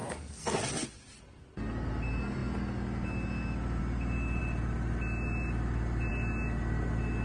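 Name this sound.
diesel vehicle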